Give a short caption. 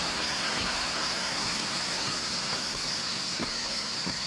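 Mountain stream running beside a trail, a steady rush of water. Scattered short sharp clicks and taps sound over it.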